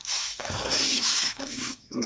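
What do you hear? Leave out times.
Newborn Labrador puppies whimpering and squeaking.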